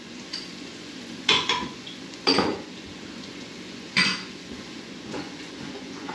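Metal kitchenware clinking three times, about one and a half, two and a half and four seconds in, each with a short ring. Underneath, onions and garlic sizzle softly in hot oil.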